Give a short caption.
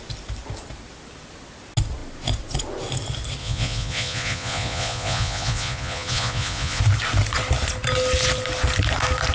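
A whisk beating eggs and sugar in a glass bowl: rapid wet splashing with the wires ticking against the glass.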